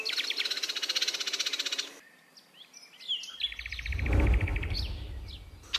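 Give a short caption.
Forest birds chirping and calling in a dense, overlapping chorus.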